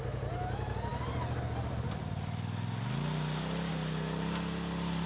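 Side-by-side UTV engine running at a steady pitch, then revving up about three seconds in and holding the higher pitch as the machine climbs a steep dirt bank.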